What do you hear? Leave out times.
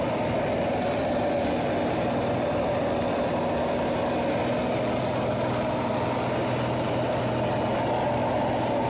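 Light aircraft's piston engine and propeller running steadily, heard from inside the cockpit under the canopy, with rushing air noise.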